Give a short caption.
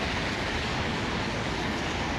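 Steady city background noise from a river footbridge at night.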